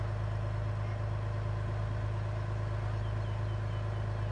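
River boat's engine running steadily under way, a constant low drone heard from on board.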